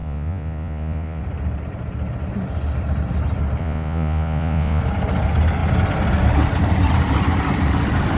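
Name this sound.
truck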